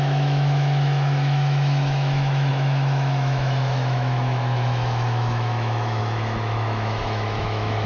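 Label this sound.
tractor engine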